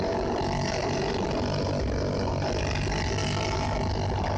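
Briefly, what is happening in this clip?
Motorcycle running steadily at cruising speed, its engine note under a constant rush of wind on the camera microphone.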